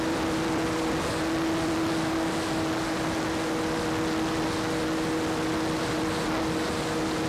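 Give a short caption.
Model airplane's motor and propeller, heard from a camera on the plane's nose, running at a steady pitch with heavy wind rush through launch and climb.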